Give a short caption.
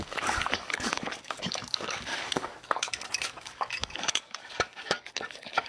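A dog eating dry kibble from glass bowls: fast, irregular crunching and chewing, with kibble and teeth clinking against the glass.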